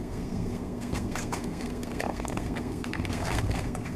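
Cardboard burger clamshell box being pried and torn at by hand: scattered faint scrapes, crinkles and small clicks, a box that is hard to get open.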